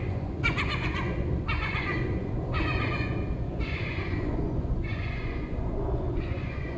Birds, thunder and bells The Hague. - Seagull Chatter
This seagull had a nest on the roof next door and it was making these sounds all day for a week.
Binaural recording.
The Hague, Netherlands